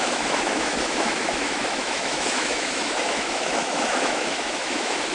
Hel(l) Sea!
Recording of the sound of the Baltic Sea taken on the 17th of April 2021 in Hel, Poland.
Warning! Due to the windy weather, the sound is scrapped sometimes.